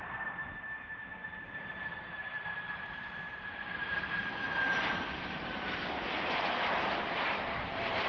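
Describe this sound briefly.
Boeing 747-400 freighter's four jet engines on final approach, growing steadily louder as it nears, with a high whine that slowly falls in pitch.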